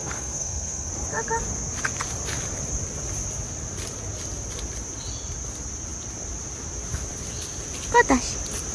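Steady high-pitched insect chorus, with soft footsteps on a leaf-littered trail. A couple of brief vocal sounds come near the end.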